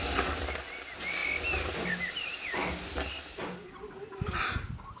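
Liquid poured into a hot clay tandoor, hissing loudly into steam as it hits the oven's walls. The hiss starts suddenly and dies away after about three and a half seconds, with birds chirping over it.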